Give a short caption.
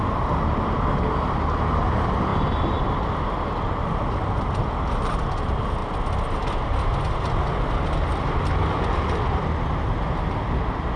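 Street traffic heard from a moving bicycle: a steady rush of wind and tyre noise with cars and motorcycles running alongside.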